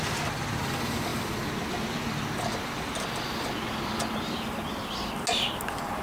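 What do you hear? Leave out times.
Small metal clicks of a retaining ring being worked onto a car's new lower ball joint by hand.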